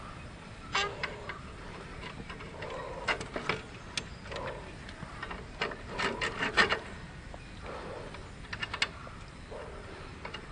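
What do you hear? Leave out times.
Small metallic clicks and light rattling as the CB Unicorn's rear brake rod, its coil spring and the adjuster nut are handled and threaded together by hand at the brake arm.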